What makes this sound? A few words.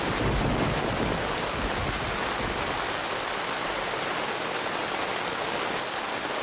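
rain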